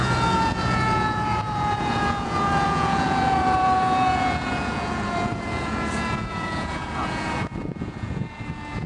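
Fire truck siren winding down, its pitch falling slowly over about six seconds, over the low rumble of engines and traffic.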